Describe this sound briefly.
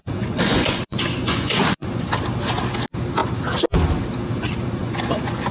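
Drink-making handling sounds: plastic cups, dome lids and sleeves handled on a counter in short clicks and rustles, cut together in quick edits.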